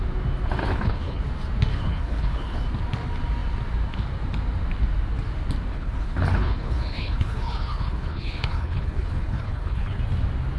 空軍一村, Hsinchu City - small Park
in the small Park, Childrens play area, small basketball court, Binaural recordings, Sony PCM D100+ Soundman OKM II